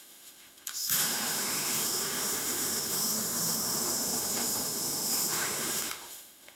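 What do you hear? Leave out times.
A sharp click.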